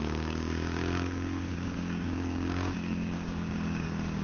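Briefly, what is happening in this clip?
Harley-Davidson V-twin motorcycle engine accelerating through the gears from the rider's seat, its pitch climbing and dropping back at each upshift, with wind rushing past.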